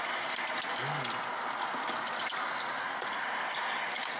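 Scattered sharp clicks and crinkles of a plastic water bottle and aluminium foil being handled, over a steady background hiss.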